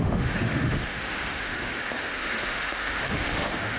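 Land Rover Defender's engine pulling up a rocky track, loudest in the first second and then dropping away under a steady hiss.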